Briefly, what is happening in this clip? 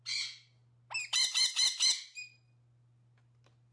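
Nanday conure squawking.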